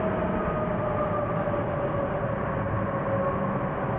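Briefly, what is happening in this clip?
Sapporo subway 9000-series train on rubber tyres, heard from inside the car, running at speed with a dense steady rumble and a whine from its Hitachi IGBT traction drive.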